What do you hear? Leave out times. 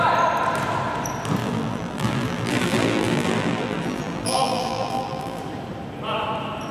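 A basketball being dribbled on a sports-hall court, the bounces echoing in the large hall, with short high squeaks from players' shoes on the floor and voices calling during live play.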